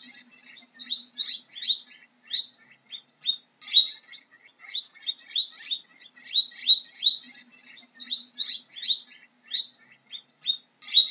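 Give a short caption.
Guinea pig squeaking: short high-pitched squeaks in quick runs, repeated over and over.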